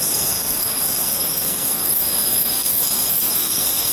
recorded at Iracambi, a NGO dedicated to protect and grow forest